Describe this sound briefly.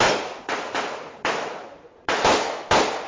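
Handgun fired in a quick string.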